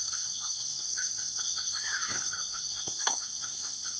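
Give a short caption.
Tropical forest ambience: a steady high-pitched insect drone.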